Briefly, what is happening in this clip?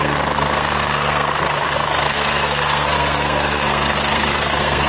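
Agusta AW109 SP twin-turbine helicopter running as it lifts off and hover-taxis toward the camera.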